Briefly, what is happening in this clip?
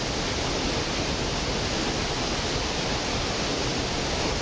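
Small mountain stream cascading over mossy rocks into a pool: a steady, unbroken rush of flowing water.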